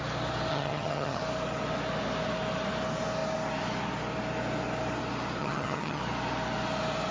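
Hasatsan H 2200 vacuum hazelnut harvester running steadily, its suction fan giving a constant whine over engine hum.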